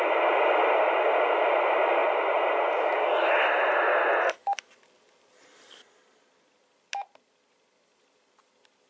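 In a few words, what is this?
radio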